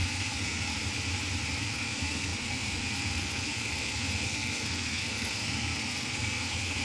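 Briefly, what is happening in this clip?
Steady machinery drone with a strong low hum, holding level and unchanging throughout.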